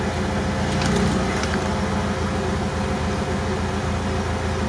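Lada Niva engine running steadily in low range, under load as the front tyre winds a tow strap around itself as a makeshift winch. The crew judge that the low range is not low enough for the pull.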